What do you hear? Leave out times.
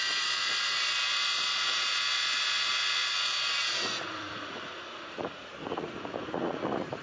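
Homemade miniature steam turbine, driven by steam from a model steam-engine boiler.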